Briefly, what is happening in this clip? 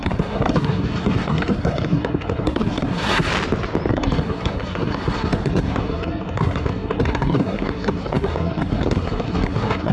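Many fireworks going off at once: a continuous barrage of overlapping bangs, pops and crackling.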